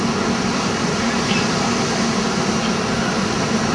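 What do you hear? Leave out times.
Chinese C2 class 0-8-0 narrow-gauge steam locomotive moving slowly.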